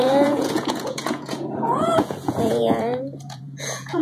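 A person's voice in short pitched phrases, with a few light clicks and a steady low hum underneath.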